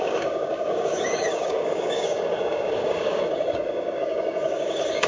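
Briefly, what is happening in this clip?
Traxxas TRX-4 RC scale crawlers driving slowly over tree roots: a steady electric motor and gear whine, with short high squeals a few times.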